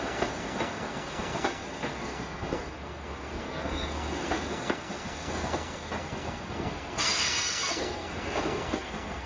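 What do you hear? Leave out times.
Bilevel Kawasaki C3 passenger coaches of a departing train rolling past with a steady rumble. The wheels squeal high-pitched in several stretches.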